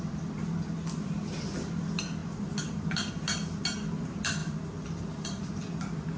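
Metal forks clinking and scraping against a plate and a bowl while people eat, a string of separate light clinks with one louder clink near the end. A steady low hum runs underneath.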